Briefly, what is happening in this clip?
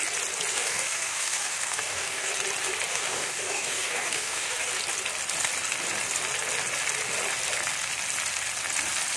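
Beaten egg with chopped greens frying in oil in a nonstick pan: a steady sizzle.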